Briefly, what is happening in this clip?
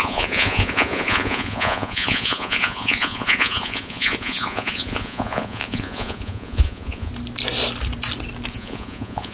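Close-miked eating of creamy carbonara fire noodles: a few loud slurps.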